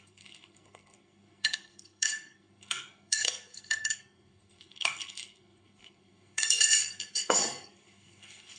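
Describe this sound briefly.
Metal spoon clinking and scraping against a glass baking dish as chopped walnuts are spooned out and scattered over soaked güllaç sheets, with many sharp, short ringing clinks. Between the clinks there is soft rustling as the thin sheets are handled and pressed down.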